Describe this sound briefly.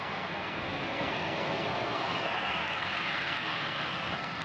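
Lockheed Martin F-35B Lightning II in jet-borne hover with its lift fan engaged: its Pratt & Whitney F135 jet engine gives a loud, steady, unbroken noise.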